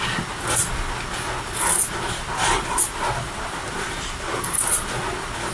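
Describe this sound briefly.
Small knife paring the skin off a potato.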